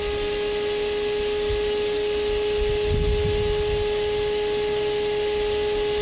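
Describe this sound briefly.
Small electric motor of a handheld yellow cordless power tool running at a steady high whine.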